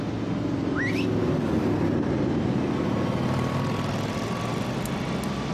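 City street traffic ambience, with a passing car swelling up about one and a half seconds in and fading away. A short rising whistle-like chirp comes about half a second in.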